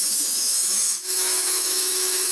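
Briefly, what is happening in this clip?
Electric angle grinder cutting and grinding the steel of an old stone-saw blade, a high-pitched whine over the scrape of the disc on the metal.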